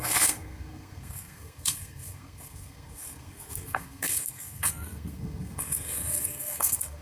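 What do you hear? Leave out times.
Hands handling thin craft wire and pearl beads on a tabletop: scattered small clicks and rustles.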